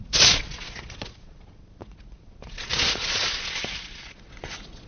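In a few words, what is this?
wind chime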